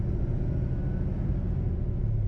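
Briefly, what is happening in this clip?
Steady low rumble of a big truck driving on a wet highway, heard from inside the cab: engine and tyre noise.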